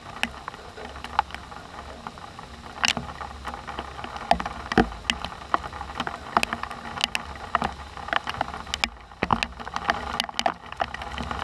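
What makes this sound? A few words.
rain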